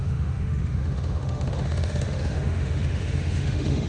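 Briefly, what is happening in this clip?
Duramax diesel pickup engine idling steadily with a low rumble.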